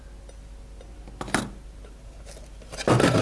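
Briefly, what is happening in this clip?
A glued wooden speaker box being handled and set down on a workbench.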